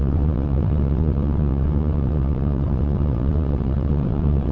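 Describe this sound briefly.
Steady low rumble of a car driving at cruising speed, heard inside the cabin: tyre and road noise mixed with the engine.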